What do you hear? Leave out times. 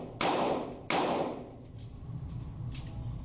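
.22 rimfire Walther GSP target pistols firing, heard from the target end: two shots, a pause.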